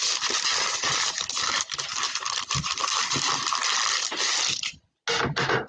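Foil trading-card pack wrappers being crumpled in the hands: a dense crinkling crackle that cuts off about five seconds in, followed by a brief rustle near the end.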